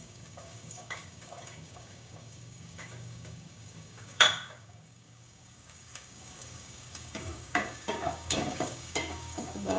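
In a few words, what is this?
stirring food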